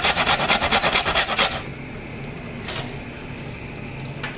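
Horseradish root rubbed quickly up and down a stainless steel box grater, a fast, even run of scraping strokes about seven a second that stops about one and a half seconds in, leaving only a low steady hiss.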